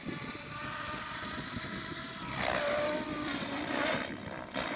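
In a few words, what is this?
RC helicopter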